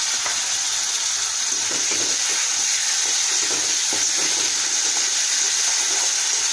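Prawns and spice paste sizzling in hot oil in a kadai, a steady high hiss. A slotted metal spatula stirs and scrapes through them in the middle of the stretch.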